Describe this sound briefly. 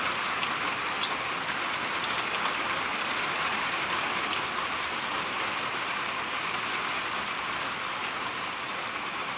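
Steady rain falling, an even hiss with faint scattered drop ticks that slowly grows a little quieter.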